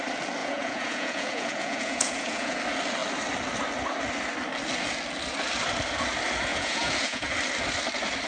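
A steady droning hum, with low rumbling buffets that come and go in the second half and one sharp click about two seconds in.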